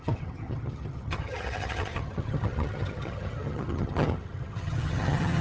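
Footsteps at the start, a single knock about three and a half seconds in, then a car engine that starts about four and a half seconds in and runs steadily, growing louder.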